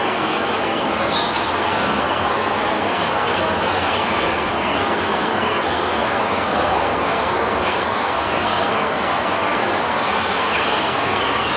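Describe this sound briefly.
Steady outdoor background noise with a few faint, scattered bird chirps.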